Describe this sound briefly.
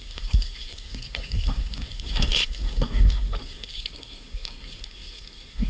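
Underwater sound of scuba diving with a diver propulsion scooter.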